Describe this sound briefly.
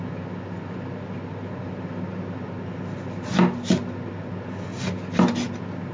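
Chinese cleaver cutting eggplant on a round wooden chopping block: about ten sharp, separate knocks of the blade on the wood, irregularly spaced with long gaps, over a steady low hum.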